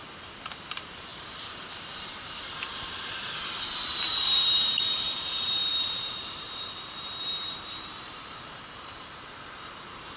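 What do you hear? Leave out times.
Radio-controlled model aircraft flying overhead, its motor giving a steady high-pitched whine that waxes and wanes as it circles.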